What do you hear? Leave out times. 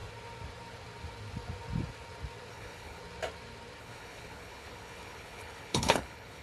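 Scattered clicks and knocks of hands, wire leads and a soldering iron working inside a stabilizer's sheet-metal casing.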